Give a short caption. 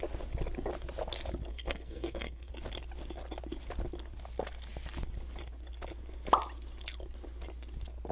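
A person chewing a bite of extra-cheese pan-crust pepperoni pizza: the crust crunching under moist chewing, with a few sharper crackles now and then.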